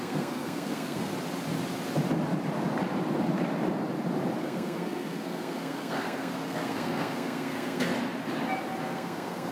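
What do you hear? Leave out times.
Hot steel rolling mill at work as a red-hot slab passes through the roll stand: a loud, steady rumble and rushing water spray and steam, with a few sharp clanks.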